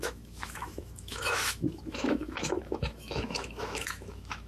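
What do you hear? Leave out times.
Close-miked eating sounds of glazed roast chicken being bitten and chewed, with dense crisp crunches and mouth clicks.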